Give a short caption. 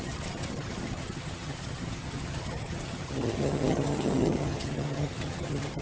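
Steady rain falling.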